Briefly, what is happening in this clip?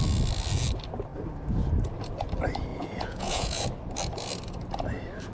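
Shimano TLD 2-Speed lever-drag reel being cranked by hand, its gears turning and clicking as line is wound in on a hooked fish.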